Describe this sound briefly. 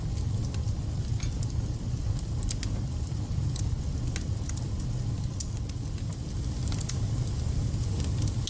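Wood fire burning in a fireplace: a steady low rumble with frequent small crackles and spits.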